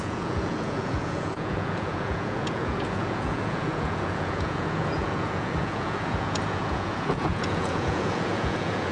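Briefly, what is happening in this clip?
Steady road and engine noise heard from inside a moving vehicle's cabin at highway speed, with a few short sharp clicks or rattles over it.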